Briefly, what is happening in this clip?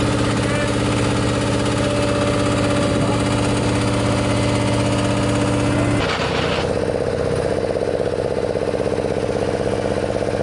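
Steady drone of running engines with several held tones over a rushing noise.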